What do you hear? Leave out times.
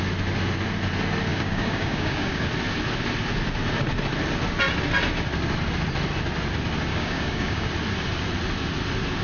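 Steady engine and road rumble of a vehicle moving through traffic behind heavy container trucks.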